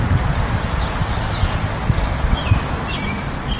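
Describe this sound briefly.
Outdoor ambience: scattered short bird chirps over a steady hiss, with irregular low rumbling; the siren is silent.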